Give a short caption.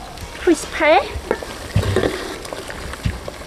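Water boiling hard in an aluminium pot while a metal ladle scrapes and clinks against a steel bowl and the pot rim, adding fish paste.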